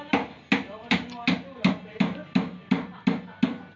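Hammer blows struck in a fast, even rhythm, about two to three a second, each with a short ring.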